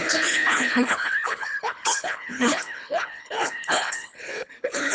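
People laughing and snickering in short, repeated bursts.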